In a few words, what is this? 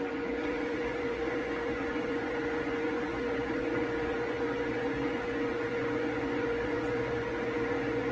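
electrical hum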